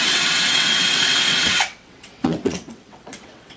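A handheld power driver runs steadily for about two seconds, backing out an already loosened screw from the metal frame of a Soviet frequency generator, then stops. A few light clicks and knocks follow as the loose screw and parts are handled.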